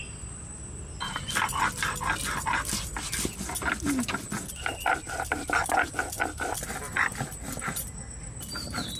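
Coriander seeds being crushed on a sil-nora grinding stone with a stone roller: quick rhythmic scraping, crunching strokes that start about a second in, pause briefly near the end, then start again.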